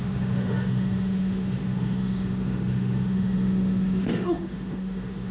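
A kick landing on a hand-held padded kicking shield: one sharp thud about four seconds in, over a steady low hum on the old recording.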